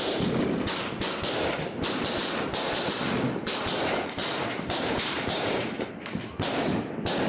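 DogRace 200-shot firework cake firing shot after shot in a rapid, irregular string of bangs, thinning slightly near the end.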